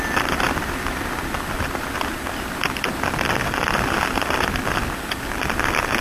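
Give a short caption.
Ride noise from a bicycle-mounted camera.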